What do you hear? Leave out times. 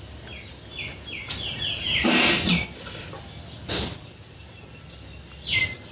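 Small birds chirping in short, quick runs of repeated high notes.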